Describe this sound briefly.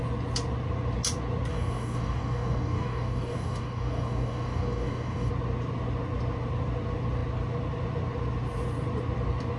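Steady background hum of an unseen running machine.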